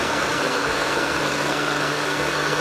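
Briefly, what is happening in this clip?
A blender running steadily and loudly, puréeing cashews into a creamy sauce. Its motor whine creeps slowly higher in pitch.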